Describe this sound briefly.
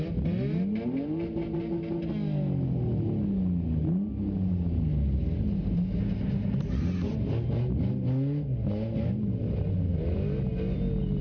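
Several car engines revving up and down over a steady idle, heard from inside a car's cabin, as a pack of derby cars sits with throttles blipping.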